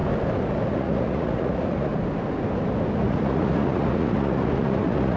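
Space Shuttle Discovery's two solid rocket boosters and three liquid-fuel main engines firing during ascent: a steady, dense rocket rumble with most of its weight low, growing slightly louder near the end.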